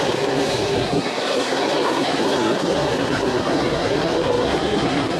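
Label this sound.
freight train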